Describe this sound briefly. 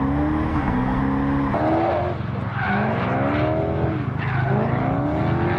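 A V8-engined BMW E46 M3 drift car revving hard through a drift, its engine pitch sweeping up and down again and again over the hiss of spinning, skidding tyres.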